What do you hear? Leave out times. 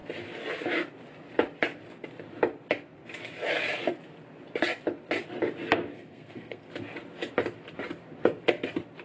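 Wooden spoon stirring whipped topping in a wooden bowl.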